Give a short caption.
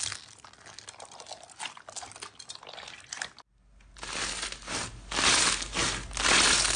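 Slime handled by hand.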